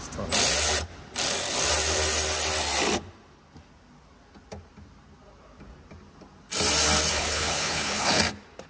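Small cordless power driver running in three bursts, a short one and then two of about two seconds each, driving in the T30 Torx screws that hold the plastic cover over the rear light unit.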